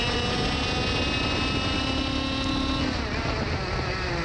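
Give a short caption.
IAME X30 125cc two-stroke kart engine at full throttle, its pitch climbing steadily as the kart accelerates down a straight.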